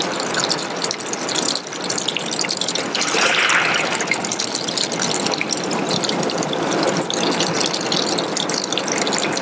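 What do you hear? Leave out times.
Small trickle of water running down a rock face and splashing onto pebbles: a steady patter of fine drips and splashes.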